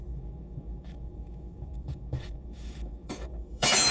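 Light clicks and rustles of containers and lids being handled on a kitchen counter, then a loud, harsh rustling noise lasting about half a second near the end.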